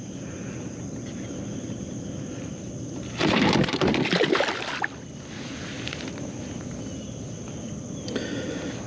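A big bass thrashing loose from the angler's grip: a sudden burst of rapid slaps and splashes lasting about a second and a half, starting about three seconds in.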